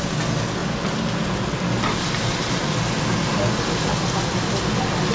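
Hamburger patties sizzling steadily in a hot frying pan while being seared, with a single light click of a spatula against the pan about two seconds in.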